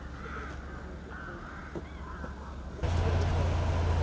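Several short, harsh bird calls over a quiet outdoor background. About three seconds in, the sound cuts abruptly to a louder steady low hum with a hiss.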